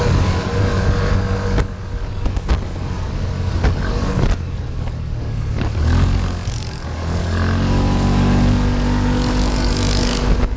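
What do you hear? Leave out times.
Yamaha Rhino side-by-side's engine running under way on a gravel road, its pitch rising and falling as the throttle changes, over a steady rumble of road noise.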